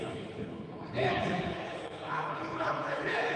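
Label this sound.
voices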